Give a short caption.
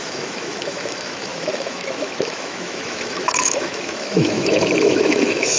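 Scuba diver breathing through a regulator underwater.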